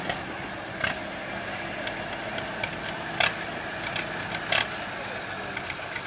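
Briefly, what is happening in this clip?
Tractor diesel engines running steadily.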